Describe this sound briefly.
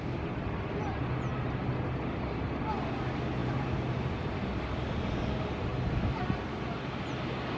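Boeing 777-300ER's GE90 jet engines on final approach: a steady rumble that grows louder, swelling as the airliner flies past and touches down.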